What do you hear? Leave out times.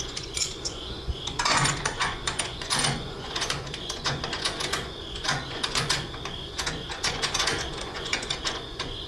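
Irregular metallic clicking and scraping of the head temperature gauge fitting being screwed and tightened by hand onto the top of a stainless steel still column. A steady pulsing high chirp runs underneath throughout.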